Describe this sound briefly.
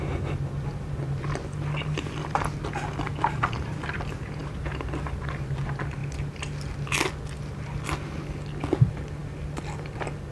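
Close-miked chewing and biting of pizza crust, with scattered short crunchy clicks, over a steady low hum.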